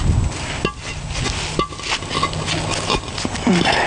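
Rustling of a white Agribon row-cover fabric being gathered and handled by gloved hands, with a few sharp clicks, the two loudest about one and two seconds in.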